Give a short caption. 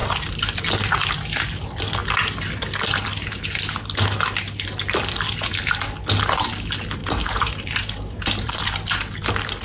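Slime being squished and worked by hand, giving many irregular wet clicks, pops and crackles, over a faint steady low hum.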